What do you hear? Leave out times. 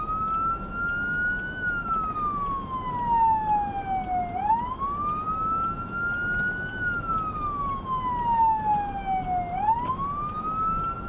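Emergency vehicle siren on a wail.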